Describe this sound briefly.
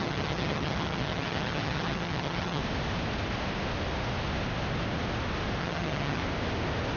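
Loud, steady wind rush on a car-mounted action camera's microphone at highway racing speed.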